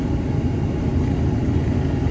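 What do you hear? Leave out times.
Steady low engine rumble of an idling vehicle.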